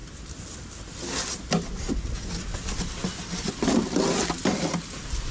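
Rustling and knocking as a beekeeper carries a nucleus box through long grass and sets it down close to the microphone. There is a sharp knock about one and a half seconds in, and the handling noise grows louder and more rumbly near the end.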